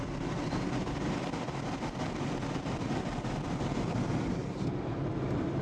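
Steady noise inside a moving storm-chase vehicle: engine, road and wind noise, with rain pelting the windshield and body.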